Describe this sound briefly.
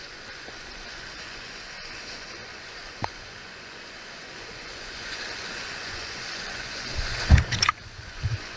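Whitewater rapids rushing steadily around a kayak, heard from on board, with a few sudden thumps and splashes as the boat runs the waves.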